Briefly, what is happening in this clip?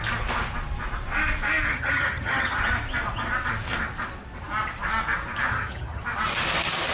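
Domestic ducks quacking in a busy, continuous chorus.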